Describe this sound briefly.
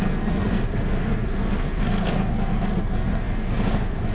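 Steady wind rush on the microphone together with tyre rumble over brick paving: the noise of riding along a bike path, with a few brief knocks from bumps in the paving.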